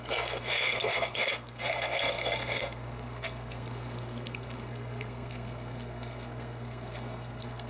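Dish and utensil clatter, scraping and tapping sounds from serving wet cat food out of a can, for about three seconds. It then stops, leaving a steady low hum with a few faint soft ticks.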